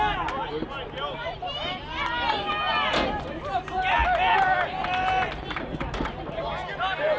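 Many voices of players and spectators at a lacrosse game calling and shouting over one another, with a few sharp knocks scattered through.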